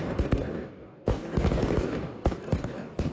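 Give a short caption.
Mascletà firecrackers going off in rapid, dense volleys of bangs.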